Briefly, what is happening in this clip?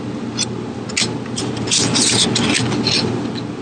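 Stiff printed paper cards being flipped through and slid over one another by hand: scattered crisp rustles and light taps at an irregular pace.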